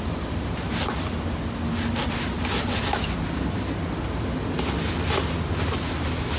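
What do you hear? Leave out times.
Hand stitching of a neoprene wetsuit: needle and thread rubbing and scraping through the neoprene.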